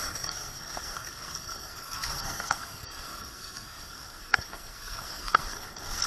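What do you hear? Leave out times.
Salomon cross-country skis hissing steadily as they glide over packed snow, pulled along behind running dogs.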